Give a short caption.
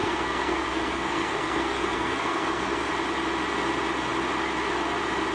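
Heavy vehicle diesel engine running loudly at steady revs, with a steady high whine over it. It starts and stops abruptly.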